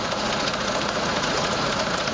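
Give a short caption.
Tractor engine running steadily under load while driving an AFT 45 chain trencher, whose digging chain churns through turf and soil.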